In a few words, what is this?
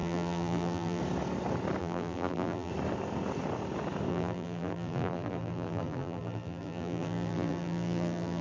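motorcycle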